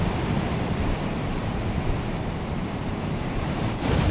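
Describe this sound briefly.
Wind buffeting the microphone.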